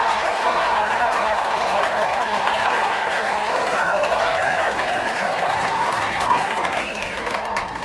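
A crowd cheering and chattering, many voices at once, starting suddenly and fading out near the end.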